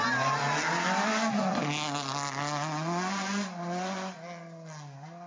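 Racing engine revving up and down several times, with tyres squealing in the first second, fading away near the end.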